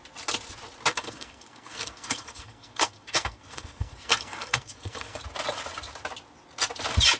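A large cardboard shipping box being handled and opened: scattered crackles, scrapes and taps of cardboard and packing tape, with a louder knock near the end.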